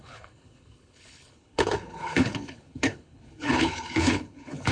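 Glass pot lid with a metal rim clattering and knocking against the rim of a stainless steel cooking pot as it is set on. About six sharp knocks and scrapes with a slight metallic ring, starting a little under two seconds in.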